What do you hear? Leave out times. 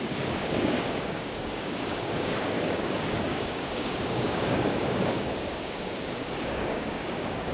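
Surf breaking on a beach.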